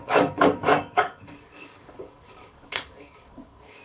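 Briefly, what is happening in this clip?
Metal parts clinking and clicking as air filter housing parts are handled and fitted on the mower's engine.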